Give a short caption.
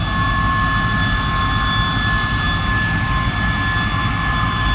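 de Havilland Venom's Ghost turbojet whining steadily at taxi power.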